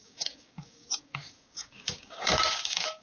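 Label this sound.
plastic packaging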